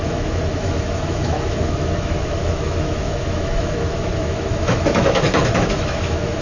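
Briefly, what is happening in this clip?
Steady hum and rumble of food-trailer kitchen equipment.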